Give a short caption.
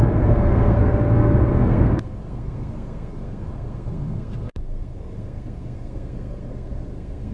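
Road and engine noise inside a car cabin at highway speed: a steady low rumble with a faint steady drone.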